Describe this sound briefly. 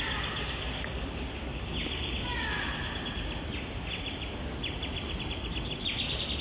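Outdoor wildlife ambience.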